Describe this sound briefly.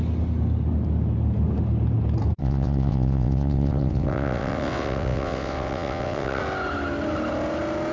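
Drag-strip launch: a black pickup truck's V8 and another car idle loudly at the starting line.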